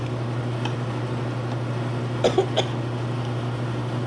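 A man coughing in three quick, short bursts about halfway through, set off by very spicy food, over a steady low hum.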